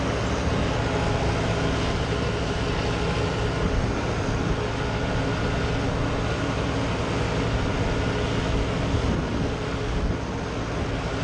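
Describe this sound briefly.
John Deere farm tractor's diesel engine running steadily under load while it pulls a mower through standing grass.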